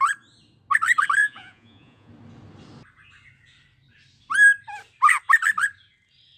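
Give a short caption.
Young male white-rumped shama (murai batu), just out of its spotted juvenile plumage, singing loud bouts of sharp, rapid, gliding whistles and chips, in three bursts with pauses between them.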